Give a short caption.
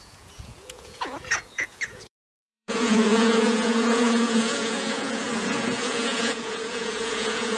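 Honeybees buzzing en masse at the hive entrance: a dense, steady drone with a low hum.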